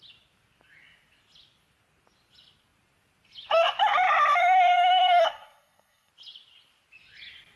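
A rooster crowing once, a single crow of about two seconds that ends on a long held note, with faint high chirps before and after it.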